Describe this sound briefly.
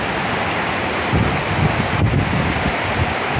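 Heavy rain pouring down in a dense, steady hiss.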